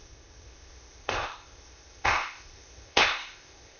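Three sharp knocks about a second apart, each with a short ringing tail: a hammer striking rock.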